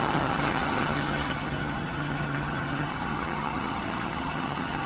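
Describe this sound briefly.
Volvo Recharge concept car driving at speed.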